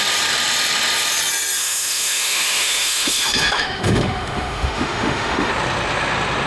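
Circular saw spinning up with a whine and cutting through a pine board for about four seconds, then running down. A sharp knock follows about half a second later.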